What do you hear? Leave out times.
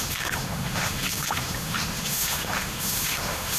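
Footsteps wading through wet swamp grass and shallow water: irregular swishes and small splashes.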